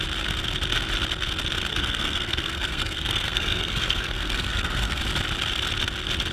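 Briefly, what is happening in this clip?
Yamaha 250 SHO V6 four-stroke outboard driving a bass boat under way, its engine note holding steady, mixed with wind rushing over the microphone and water noise from the hull.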